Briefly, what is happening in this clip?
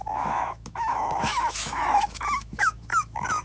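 Toy poodle puppies whining and whimpering in a near-continuous run of short, high, wavering cries, wanting to get out of their cardboard box, with scattered light clicks.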